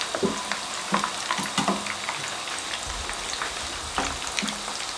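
Egg-stuffed meatballs (nargisi koftas) deep-frying in a pan of oil at medium flame: a steady sizzle with scattered small pops and clicks as wooden spatulas turn them.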